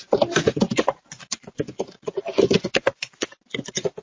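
Typing on a computer keyboard: quick runs of keystroke clicks with short pauses between them as a line of text is typed.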